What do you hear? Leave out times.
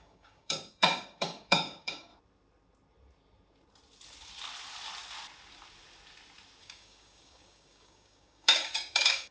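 Metal tongs clinking and knocking against a glass bowl as shredded cabbage is tossed with beaten egg, in irregular sharp strikes.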